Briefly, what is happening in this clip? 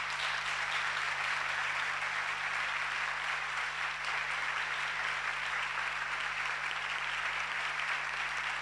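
Audience applauding.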